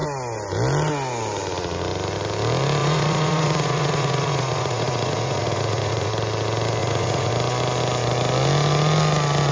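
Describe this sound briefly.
Gas chainsaw held at high revs while cutting into a wood carving.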